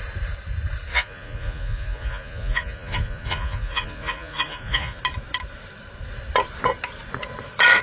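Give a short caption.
Metal utensil clinking against cookware.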